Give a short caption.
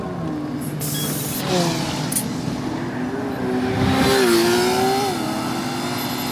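City bus running, its audio sped up with the time-lapse.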